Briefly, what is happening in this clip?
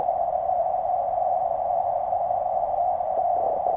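Steady, muffled underwater hiss picked up by a waterproof camera submerged in a creek. It is a constant narrow midrange rush, with a handful of faint soft sounds underneath it.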